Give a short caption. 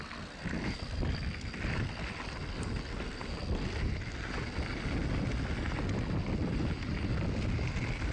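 Wind buffeting the microphone while a Yeti SB150 mountain bike is ridden, a rough, wavering rumble with tyre and trail noise and scattered knocks and rattles from the bike.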